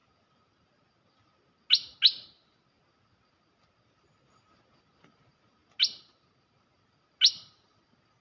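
Stripe-throated bulbul calling: four short, sharp notes, a quick pair about two seconds in, then single notes about six and seven and a half seconds in. Between them comes a thin, very high, fluttering whistle.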